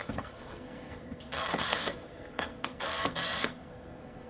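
Canon EOS Rebel S 35mm film SLR firing twice, about a second and a half apart: each release is a short mechanical clatter of mirror and shutter run straight into the built-in motor winding on. Two sharp small clicks fall between the two firings.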